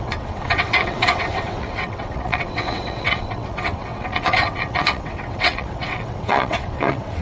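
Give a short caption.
Irregular light metallic clicks and taps of bolts and hardware being handled and started by hand under a car.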